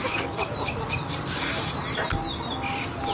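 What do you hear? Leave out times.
Chickens clucking and birds chirping in short repeated calls.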